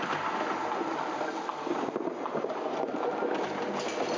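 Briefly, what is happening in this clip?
Many irregular wooden knocks and clatters from pieces of wood being struck and handled on a concrete floor, echoing through a large empty hangar, over a low steady hum.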